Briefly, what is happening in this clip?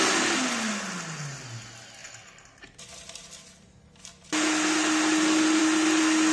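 Electric blender grinding whole dry spices and salt into a powder in two runs.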